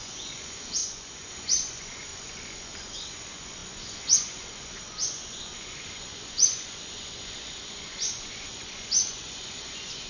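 Hot oil sizzling faintly as breaded chicken half-moon patties deep-fry, a steady high hiss with short, sharp high chirps every second or so.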